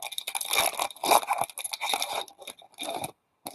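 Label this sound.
foil wrapper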